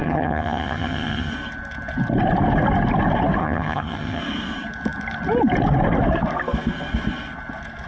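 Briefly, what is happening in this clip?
Scuba diver breathing through a regulator underwater.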